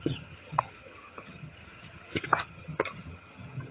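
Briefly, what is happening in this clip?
Footsteps in sandals on a stone path: a dozen or so irregular sharp clicks and scuffs over a low rumble. Under them runs a steady high-pitched insect buzz.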